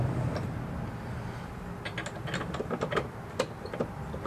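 Light metallic clicks and taps, several a second and irregular, as bolts are hand-started through a steel hinge step into a Jeep's door hinges. A low steady rumble underlies the first two seconds.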